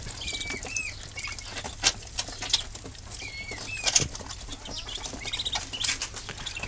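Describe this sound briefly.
A brood of Muscovy ducklings peeping softly, short high curling peeps scattered throughout, with sharp clicks and taps among them.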